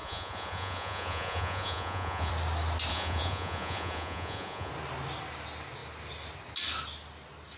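Glass noodles being stir-fried in a steel wok over a gas burner: steady sizzling over a low hum, with the spatula scraping through the noodles. The spatula clanks sharply on the wok twice, about three seconds in and, louder, near the end.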